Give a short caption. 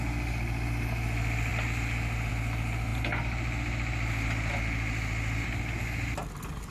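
JCB 3DX backhoe loader's diesel engine running steadily as the backhoe digs, with a few sharp clanks from the bucket and arm.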